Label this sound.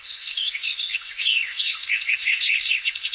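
songbirds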